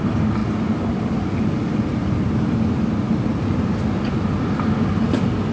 TherapiaRd. London, UK - Therapia Drizzle
Early morning drizzle at my windowsill. Recorded with a pair of DPA4060s and a Marantz PMD661.